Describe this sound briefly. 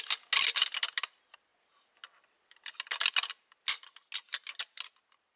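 A pair of deer antlers being rattled.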